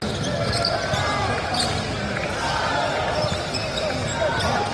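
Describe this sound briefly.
Basketball being dribbled and bouncing on a hardwood gym floor during play, with sneakers squeaking and a steady babble of players' and spectators' voices.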